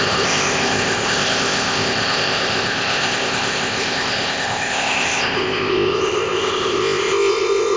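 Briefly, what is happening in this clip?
An electric air blower switches on and runs with a steady whine, forcing air through a pipe into a homemade cast-iron pot forge and fanning the fire.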